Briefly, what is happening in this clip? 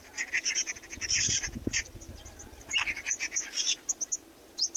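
Black-winged kite chicks in the nest: faint scratchy rustling and short high chirps in a few bursts.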